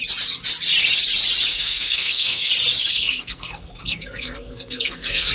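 Budgerigars chirping and chattering, a dense run of high calls that thins out for about two seconds past the middle, then picks up again.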